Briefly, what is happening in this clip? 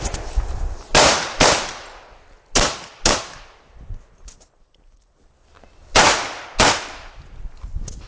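Dan Wesson PM7 .45 ACP 1911 pistol fired close to the microphone in a stage course of fire.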